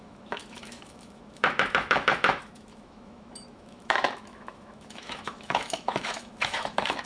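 Metal fork and spoon clinking and scraping against a bowl as mashed sweet potatoes are stirred: a quick run of taps about one and a half seconds in, a few more midway, then rapid clinking through the last few seconds.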